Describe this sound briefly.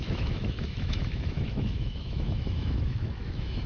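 Wind buffeting an action camera's microphone over the rumble of mountain-bike tyres on a dirt singletrack, with scattered rattles and knocks from the bike over roots and bumps.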